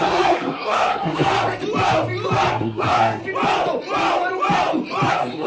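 Crowd of spectators shouting and cheering a punchline in a freestyle rap battle. After about a second it settles into a rhythmic chant of about two shouts a second.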